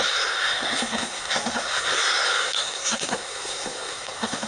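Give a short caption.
Yellow Labrador retriever puppy panting quietly in short rhythmic breaths.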